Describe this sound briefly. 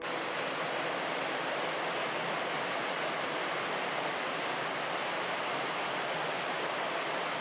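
Steady rush of water falling at a waterfall.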